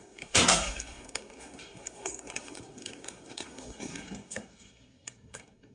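A loud thud about half a second in, then light metallic jangling and scattered clicks while someone walks down a carpeted hotel corridor in heels.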